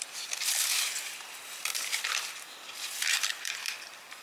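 Crisp cabbage leaves snapping and rustling as they are peeled off the head by hand: a few soft crackles and several sharp snaps, the loudest a little after one and a half seconds in, with another cluster around three and a half seconds in.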